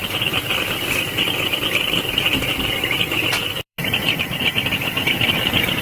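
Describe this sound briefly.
Propane gas burner with five venturi burner tubes, built for a 5-inch gauge live-steam locomotive, running with a steady hiss and roar. It is burning cleanly on propane at 3 to 4 psi, a blue flame with very little yellow: the burner is working.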